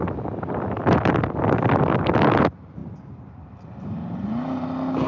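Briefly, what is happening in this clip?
Twin-turbo big-block Ford dragster at the drag strip: a long loud rushing stretch full of crackles.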